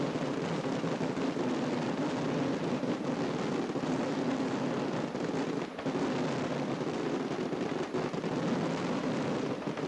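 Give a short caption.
Fireworks display at close range: a dense, unbroken barrage of explosions that merges into one continuous loud din.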